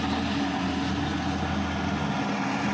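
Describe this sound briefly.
Sonalika DI-50 RX tractor's diesel engine running steadily under load as it drags a levelling board through a flooded, muddy rice paddy.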